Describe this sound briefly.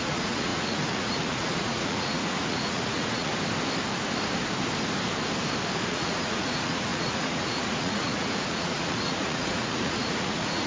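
Steady, even rushing of water with no breaks or changes in level, with a faint high-pitched note pulsing at a regular rate above it.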